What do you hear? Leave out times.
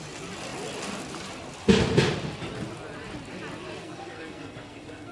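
Indistinct voices of bystanders outdoors.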